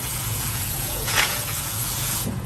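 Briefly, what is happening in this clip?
Water poured from a jug over ice cubes in a stainless steel bowl, filling it into an ice-water bath.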